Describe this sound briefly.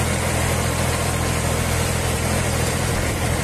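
Tractor engine running steadily under load as it pulls a single-furrow plough through grass sod.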